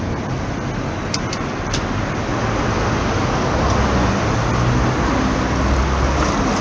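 Street traffic: a steady hum of passing vehicles, with a low engine rumble growing louder from about two and a half seconds in as a vehicle comes close.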